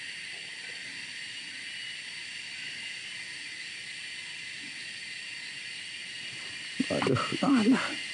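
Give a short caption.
Steady high-pitched hiss of night-time forest-stream ambience.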